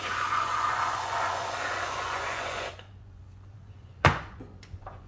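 Aerosol can of squirty whipped cream spraying, a steady hiss for about three seconds that cuts off sharply. A single sharp knock follows about a second and a half later.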